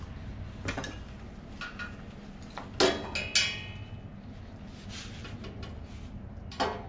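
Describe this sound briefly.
Scattered metallic clinks and knocks of a screwdriver and steel parts working on a snow blower's steel chute mounting bracket during assembly.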